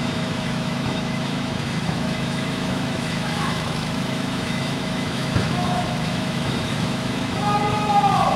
Soundscapes > Urban
20251024 ParcCanBatlloParcdeCalistenia Humans Construction Machine Noisy
Humans, Noisy, Construction, Machine